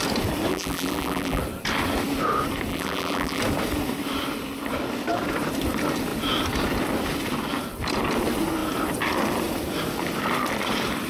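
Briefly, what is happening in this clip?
Mountain bike riding along a dirt singletrack: continuous tyre noise with frequent knocks and rattles as the bike goes over bumps and roots.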